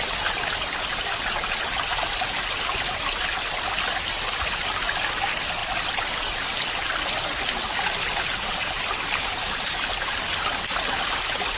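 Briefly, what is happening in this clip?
Steady running water, like a small stream trickling, with a few faint clicks.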